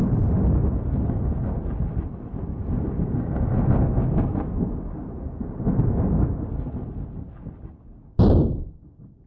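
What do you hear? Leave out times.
Thunder rumbling and rolling in repeated surges.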